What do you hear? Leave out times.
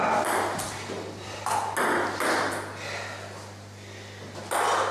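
Table tennis rallies: the ball clicking back and forth off the paddles and the Butterfly table top in several bursts of rapid knocks, with short pauses between points.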